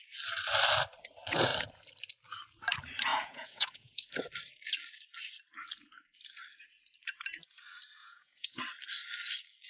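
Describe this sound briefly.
Close-up eating sounds of a bowl of pig's-trotter noodles: noisy slurps and chewing in irregular bursts.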